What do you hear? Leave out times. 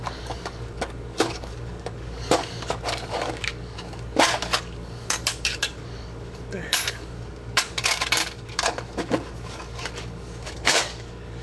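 Small metal hand tools and drill bits being handled, giving a scattered series of sharp clicks and clinks over a steady low hum.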